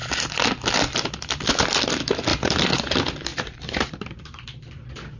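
Plastic wrapper of a Rookies and Stars football card pack crinkling and tearing as it is opened by hand, with dense crackling for about four seconds, then fainter rustles.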